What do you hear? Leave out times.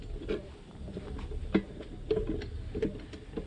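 Metal parts clinking and jangling in several short clusters, handled during engine-removal work on a truck, over a steady low rumble.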